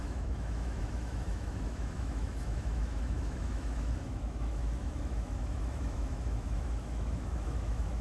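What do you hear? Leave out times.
Caltrain commuter train running at speed, heard from on board: a steady low rumble of wheels on rail.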